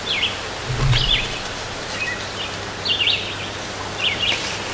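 Short, high songbird chirps repeating about once a second, with a soft low bump about a second in.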